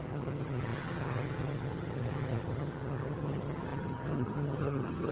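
Racing jet ski (personal watercraft) engines running hard. The engine pitch swoops up and down repeatedly near the end.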